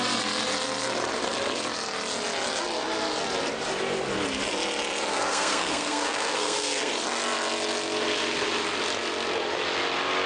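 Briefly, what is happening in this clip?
Lola T70 Mk3B race cars' 5-litre Chevrolet V8 engines running hard on track, the pitch climbing and dropping through gear changes.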